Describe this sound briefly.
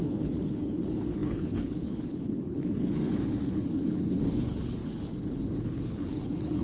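Cabin noise of a Boeing 737 jet airliner during its takeoff run, heard from a seat behind the wing: the engines at takeoff power make a loud, steady rumble.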